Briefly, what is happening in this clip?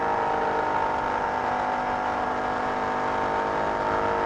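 Ferrari 312B's flat-12 racing engine at speed, heard from the cockpit, its revs climbing and dropping over and over through gear changes.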